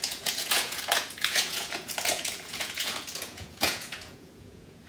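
Foil wrapper of a Pokémon booster pack crinkling in the hands as it is worked open: a quick run of crackles, then a single sharp click about four seconds in, after which it goes much quieter.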